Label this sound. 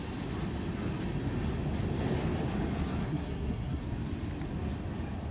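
freight train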